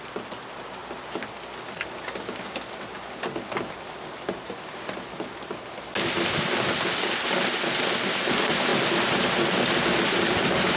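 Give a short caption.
Rain falling, with scattered drops ticking irregularly as water drips off the edge of a wooden box blind's roof.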